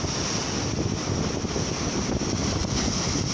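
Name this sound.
waves and wind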